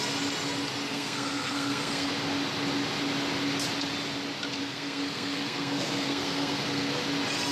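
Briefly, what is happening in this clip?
CNC double-end tenoning machine with four cutters running: a steady motor hum under a loud, even rushing noise of the spindles and dust extraction, with a few sharp clicks.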